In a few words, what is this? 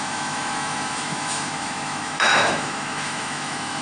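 hum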